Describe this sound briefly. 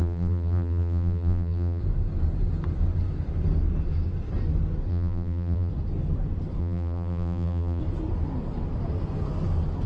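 Tram running along the street, heard from on board: a steady low rumble of the wheels on the rails, with a few faint clicks.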